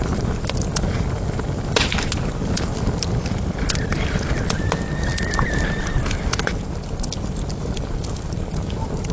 Opechensky Posad, Novgorodskaya region, Russia - Opechensky Posad August 07 2011 night
Night recording of camp-fire in small Russian town.